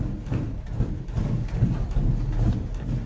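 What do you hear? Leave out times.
A Gir-cross cow being milked by hand: milk squirting into a pail in quick, repeated strokes.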